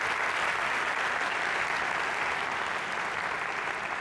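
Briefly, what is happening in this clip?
Studio audience applauding.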